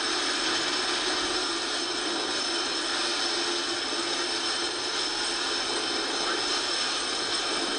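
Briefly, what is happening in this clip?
Double-stack container train rolling slowly past: a steady, unbroken noise of wheels on rail, heard thin and without bass as if played back through a TV speaker.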